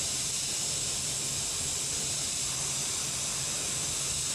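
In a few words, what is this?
airbrush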